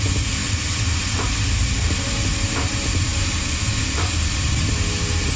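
Shoe finishing machine's sanding wheel running steadily as the edge of a cut insole is pressed against it and sanded to shape.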